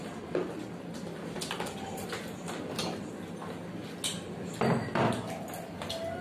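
Plates and dishes clinking and scraping as food is picked up by hand: scattered short clicks and scrapes, with a few sharper knocks a little after halfway.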